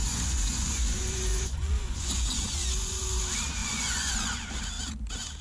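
Huina 1580 RC excavator's small electric motors and gearing whining as the bucket pries at a large boulder, the pitch gliding up and down as the load changes, over a steady low rumble. The motors dip out briefly twice.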